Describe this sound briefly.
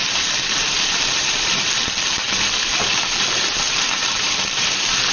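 Halved sea crabs frying in a pan, a steady sizzle with faint scattered crackles.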